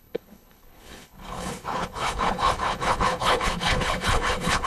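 Freshly sharpened crosscut backsaw sawing through a piece of wood in quick, even strokes that begin about one and a half seconds in. It cuts with very little effort, the sign of sharp teeth.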